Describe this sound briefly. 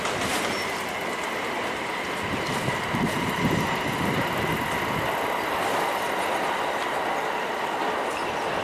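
Hankyu electric train running around a sharp curve: a steady rumble of wheels on rail.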